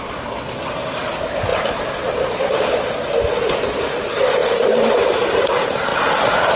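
Pedal-powered recumbent rail trike rolling along a miniature railway track on metal wheels, growing louder as it approaches, with a sharp click about once a second.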